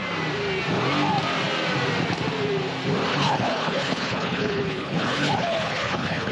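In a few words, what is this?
car engine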